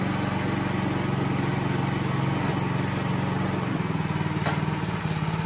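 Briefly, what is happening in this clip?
Troy-Bilt snow thrower's 179cc single-cylinder overhead-valve engine running steadily and loud after starting on a freshly rebuilt carburetor, with the choke set at half.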